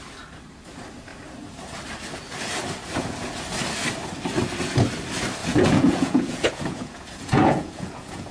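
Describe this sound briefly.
Rustling and handling noise of a caving tackle bag and a ground mat being worked, with scattered sharp knocks.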